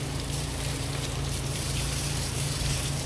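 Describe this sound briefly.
Pressure-washing rig running steadily, its engine and pump hum under the hiss and splash of the water spray rinsing down a wall and windows.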